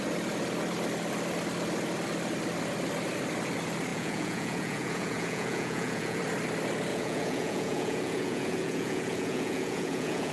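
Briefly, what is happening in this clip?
Single-engine propeller airplane in flight, heard from inside the canopied cockpit: a steady engine drone over the rush of airflow.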